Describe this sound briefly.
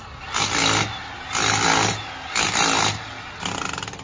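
Handheld electric rotary hammer chiselling into a concrete floor, first in about six short bursts.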